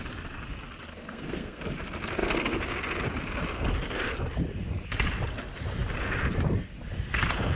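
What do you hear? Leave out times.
YT Capra Core 1 MX full-suspension mountain bike descending a dirt singletrack at speed, heard from a handlebar-mounted action camera: steady wind buffeting on the microphone and tyre rumble over dirt, with the rattle of the bike and sharp knocks from bumps now and then.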